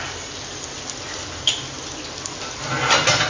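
Paneer cubes sizzling and crackling as they shallow-fry in butter in a nonstick pan, with a louder swish of a spoon moving them about two and a half seconds in.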